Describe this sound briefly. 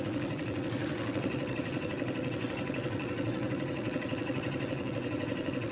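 Portable drum concrete mixer's engine running steadily while mixing concrete, with a few short sharp knocks now and then.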